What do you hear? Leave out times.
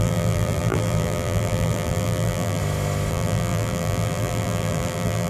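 Steady hum of a homemade protein skimmer's water pump running on a saltwater aquarium, with a faint hiss of water and fine bubbles.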